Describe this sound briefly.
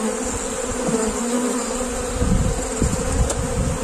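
Honeybees buzzing in a steady hum around an open hive, with single bees flying close past and their pitch sliding up and down. Scattered wooden knocks as hive frames are handled.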